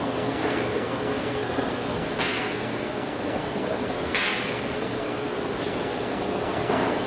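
Oxy-fuel gas welding torch flame hissing steadily while brazing steel pipe with brass filler rod, swelling briefly into a sharper hiss a few times, with a steady hum underneath.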